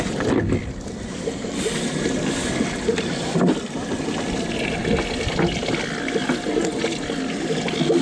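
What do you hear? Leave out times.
Water lapping against the hull of a small fishing boat, with scattered knocks and clicks from handling rods and gear on board.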